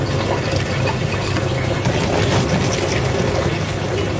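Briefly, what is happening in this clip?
Chopped coconut-husk chips and charcoal pieces rustling and clicking now and then as they are pressed by hand into a clay pot, over steady background noise.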